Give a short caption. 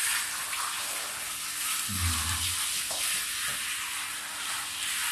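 Handheld shower head spraying water over a small dog's wet coat and into a bathtub: a steady hiss.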